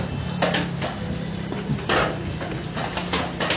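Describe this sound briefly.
Parrot's claws and beak clicking and scratching on the wire mesh of its cage as it climbs, in irregular taps.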